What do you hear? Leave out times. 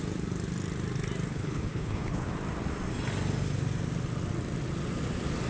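A small engine running steadily with a low, even hum.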